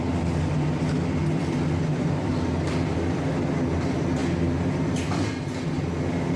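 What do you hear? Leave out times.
Automatic corrugated carton folder-gluer running: a loud, steady mechanical drone of motors, belts and rollers, with a few sharp clicks scattered through it.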